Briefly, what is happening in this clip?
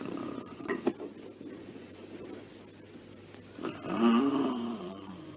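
A person snoring.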